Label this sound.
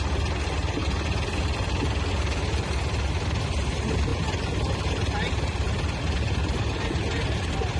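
tractor engine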